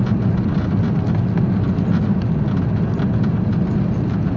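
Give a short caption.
Cabin noise of a jet airliner taking off: the engines at takeoff thrust make a loud, steady, deep noise with a hiss above it, through the takeoff roll and into the climb.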